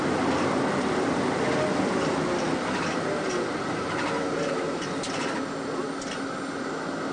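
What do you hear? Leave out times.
SR.N4 hovercraft's gas turbines, propellers and lift fans running, heard inside the cockpit as a steady, loud mechanical noise that gradually gets quieter while the craft is on its landing pad.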